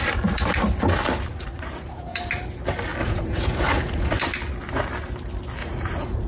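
A person and a dog stepping on gravel: irregular crunching footsteps, with a sharp click about four seconds in.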